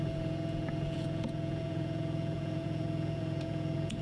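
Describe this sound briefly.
DaVinci 1.0 3D printer humming steadily with its fans running as it cools down after a finished print, with a few light clicks.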